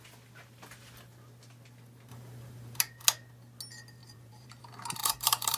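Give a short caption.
Hunter Right At Home 52-inch ceiling fan running with a steady low motor hum.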